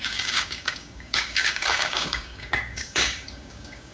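A Russian blue cat eating dry kibble from a plastic bowl: faint, irregular crunches and clicks as it chews and noses the pieces, the sharpest a little after three seconds in.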